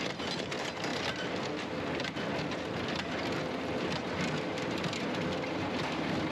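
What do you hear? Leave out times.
A New Holland small square baler running behind a Kubota tractor, a dense steady clatter of many small clicks and rattles over the steady hum of the tractor's engine as the baler picks up and compresses the windrow.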